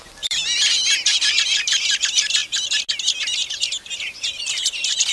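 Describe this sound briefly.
Fieldfare nestlings begging for food.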